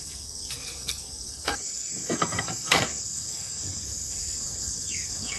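Steady high-pitched insect chorus, with a few sharp clinks of dishes in a metal washing basin about a half to two and a half seconds in. Near the end a bird gives a run of short falling chirps.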